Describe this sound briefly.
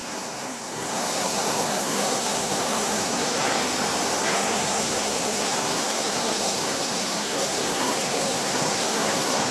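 CNC router cutting grooves: a loud, steady whirring noise from the spindle and cutter.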